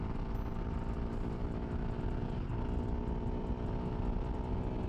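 Yamaha Raptor 700 ATV's single-cylinder four-stroke engine pulling at full throttle as the quad accelerates past 55 mph toward 70, with a steady engine note over heavy wind rush on the handlebar-mounted microphone.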